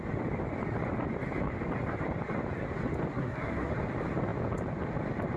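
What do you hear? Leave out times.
Two Indian passenger trains passing each other at speed on adjacent tracks, heard from the open doorway of one. A steady, loud rumble and clatter of steel wheels on rail runs throughout as an express of red LHB coaches, hauled by an electric locomotive, rushes by.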